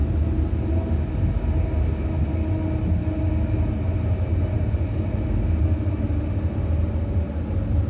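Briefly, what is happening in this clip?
Electric train running along the track, heard from inside the driver's cab.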